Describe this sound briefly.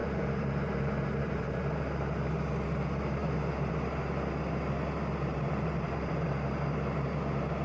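Hydraulic excavator's diesel engine running steadily.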